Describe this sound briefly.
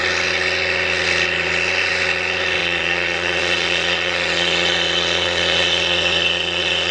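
Caterpillar Challenger MT765B tracked tractor's diesel engine running steadily under load while pulling a seven-furrow reversible plough.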